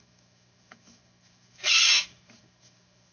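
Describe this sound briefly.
A pet bird yelling.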